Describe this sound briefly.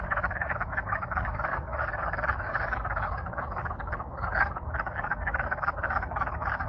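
A dense chorus of wood frogs, many calling over one another in a loud, unbroken din: males courting in a breeding pond after the spring thaw.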